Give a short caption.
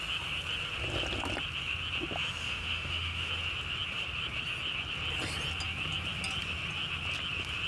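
A dense, continuous chorus of frogs calling, with a low hum beneath and a few light clicks and knocks scattered through it.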